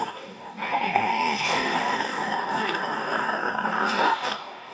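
Guttural zombie-style growl: one long, rough growl starting about a second in and lasting about three seconds.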